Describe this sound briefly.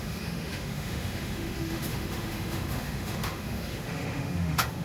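Steady low rumble of motor traffic or an engine running, with a few sharp clicks and knocks as wooden spacers and metal parts of a welding transformer are handled.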